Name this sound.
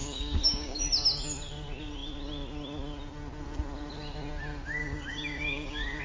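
insects and birds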